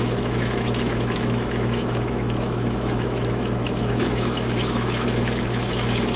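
Unsweetened almond milk pouring in a steady stream from a bottle into a plastic blender jar, splashing onto banana and spinach. A steady low hum runs underneath.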